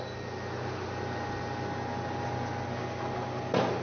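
Steady low hum with a few faint steady tones. Near the end comes a single sharp knock as the cut basswood sheet is lifted out of the laser cutter.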